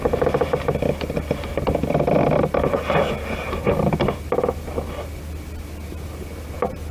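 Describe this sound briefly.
Handling noise as a camera is picked up, moved and set in place.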